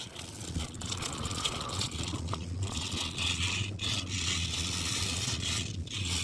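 Conventional fishing reel ratcheting and clicking steadily during the fight with a hooked fish on a heavily bent rod.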